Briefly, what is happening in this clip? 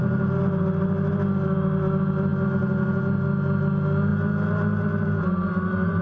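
DJI Phantom quadcopter's electric motors and propellers, heard from the GoPro mounted on it: a loud, steady buzzing whine whose pitch wavers a little as the drone flies.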